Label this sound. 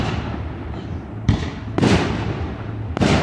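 fireworks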